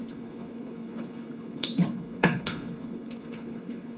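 Sharp clicks and taps from opening and handling the olive oil bottle's cap: four quick clicks about two seconds in, then a couple of fainter ones, over a steady low hum.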